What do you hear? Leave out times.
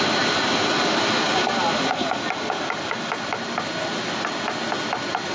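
Knife chopping a guava on a wooden cutting board.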